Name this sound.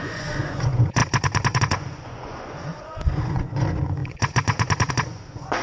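paintball marker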